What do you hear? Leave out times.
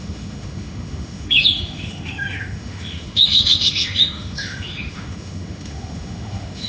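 Red-whiskered bulbuls (jambul) calling.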